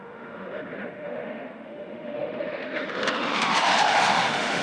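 JF-17 Thunder fighter's Klimov RD-93 turbofan engine, growing steadily louder as the jet closes in and passes, peaking about four seconds in with a falling whine as it goes by.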